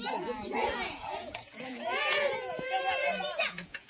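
A toddler crying: broken, wavering cries at first, then a long high wail held for over a second that breaks off just before the end.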